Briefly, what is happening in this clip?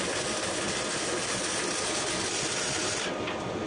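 Arc welding the forged scroll legs onto a steel table frame.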